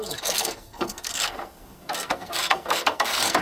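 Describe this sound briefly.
Hand socket ratchet clicking in several short bursts of strokes as bolts are tightened overhead.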